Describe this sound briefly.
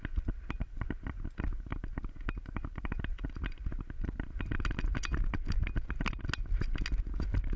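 Harness-mounted action camera on a running dog, knocking and rattling irregularly with every stride over heavy low wind buffeting on the microphone.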